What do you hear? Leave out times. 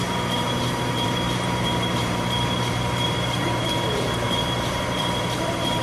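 CNC boring machine cutting the steel bearing bores of a jaw crusher frame: a steady machine hum with two high, steady whining tones.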